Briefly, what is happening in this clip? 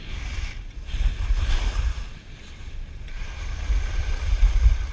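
Wind buffeting the microphone of a body-worn action camera during a fast ski descent, a low rumble that swells and eases, over the hiss and scrape of skis sliding on packed snow.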